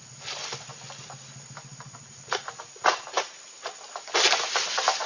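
Egrek, a long-poled palm-harvesting sickle, cutting into an oil palm's frond and bunch stalks: several sharp snaps and cracks from about two and a half seconds in, then rustling of fronds growing louder near the end. A steady high insect drone runs behind.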